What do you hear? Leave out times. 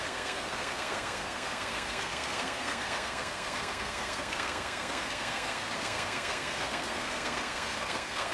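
Steady rain falling on a corrugated tin roof: an even, unbroken hiss of many drops, with water streaming off the roof edge.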